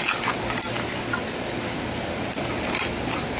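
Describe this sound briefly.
Shetland sheepdog puppy eating dry kibble from a bowl: irregular crunching and clicks of kibble and muzzle against the bowl, in bursts with short pauses between mouthfuls.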